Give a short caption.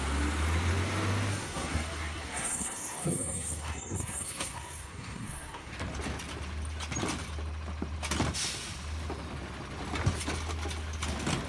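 Automated side-loading garbage truck at work.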